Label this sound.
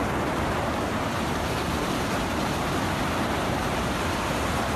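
ocean waves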